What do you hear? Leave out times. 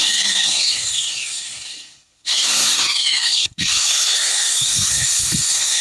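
Handheld electric drill boring out the steel stub of a broken bolt in an aluminium engine block with a size-7 bit, on the final pass near the thread.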